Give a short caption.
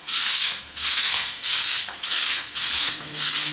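Hand broom sweeping a dusty earthen floor.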